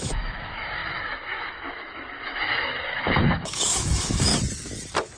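Radio-controlled monster truck running on a concrete driveway, with one sharp knock about three seconds in.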